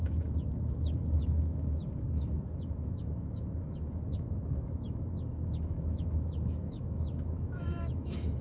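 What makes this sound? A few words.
chicken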